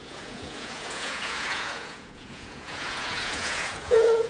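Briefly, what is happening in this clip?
Corrugated cardboard scratcher pad sliding across a ceramic tile floor under a seated child.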